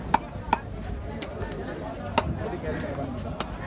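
Heavy fish-cutting knife striking a wooden log chopping block as a small diamond trevally is cut: sharp knocks, three quickly at the start, then spaced about a second apart.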